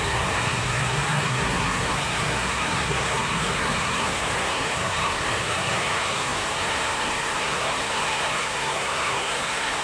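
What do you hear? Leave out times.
Handheld hair dryer blowing steadily: a constant, even rush of air.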